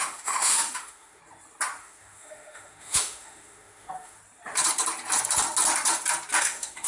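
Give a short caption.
Coconut shell peeling machine: its spinning studded drum chips and rasps the hard shell off a coconut pressed against it by hand.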